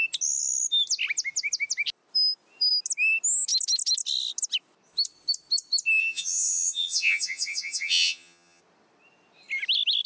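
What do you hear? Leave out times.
House sparrows chirping.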